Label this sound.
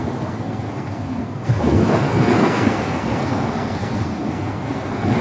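ocean waves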